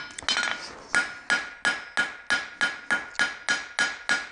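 A blacksmith's hand hammer strikes red-hot horseshoe steel on an anvil in a steady rhythm of about three blows a second. The blows are thinning and spreading the hot metal. The first few blows ring on.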